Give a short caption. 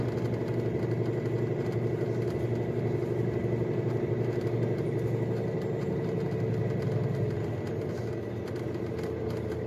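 2021 Nova Bus LFS Hybrid city bus under way, heard from inside: a steady engine drone with a hum from the hybrid drive.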